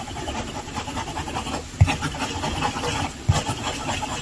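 Kaweco AL Sport fountain pen with a medium nib writing on a Rhodia grid notepad: a faint scratching of nib on paper as it writes loops and scribbles, with two soft taps about two and three and a half seconds in.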